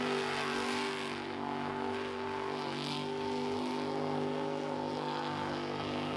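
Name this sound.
truck engine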